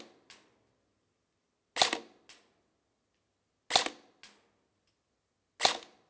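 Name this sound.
airsoft gun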